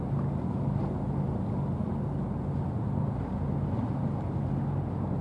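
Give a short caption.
Steady low engine hum from a passing container ship, a drone of several low tones over a noisy background.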